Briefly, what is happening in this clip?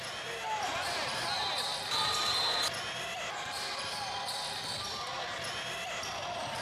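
Live game sound in a gymnasium: a basketball bouncing on the hardwood court amid indistinct voices of players and spectators, echoing in the hall.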